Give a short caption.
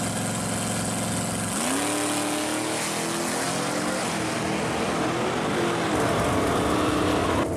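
Fox-body Ford Mustang 5.0's V8 idling steadily at the drag strip starting line.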